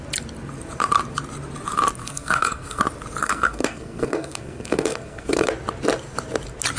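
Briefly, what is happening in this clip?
Crispy fried chicken being bitten and chewed right at a handheld clip-on microphone: sharp, crisp crunches in clusters with softer chewing between.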